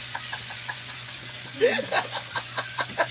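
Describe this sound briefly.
A man laughing in a quick run of short breathy bursts.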